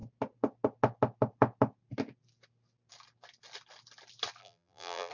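A stack of trading cards tapped on edge against a table about ten times in quick succession, about five knocks a second. From about three seconds in, a foil card pack crinkles and tears as it is opened.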